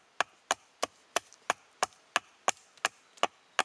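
Small hatchet chopping into the end of a freshly cut wooden pole in quick light strokes, about three sharp blows a second, paring away wood to shape a dovetail joint.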